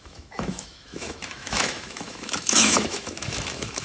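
Handling noise from a foam-lined carry case: irregular rustling and scraping of hands and parts against the foam and straps, loudest about three seconds in.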